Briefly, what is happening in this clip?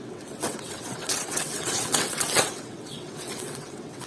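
Plastic wrapping around a pack of banana leaves crinkling as it is handled, in two rustling spells of several crackles each.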